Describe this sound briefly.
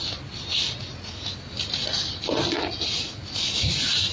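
Chunks of pressed baking soda crumbling between fingers and the powder sifting down onto a heap: a soft, crackly patter.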